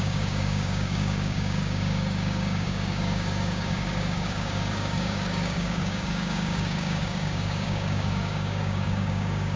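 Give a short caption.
2010 Porsche 911 GT3's 3.8-litre flat-six engine idling steadily.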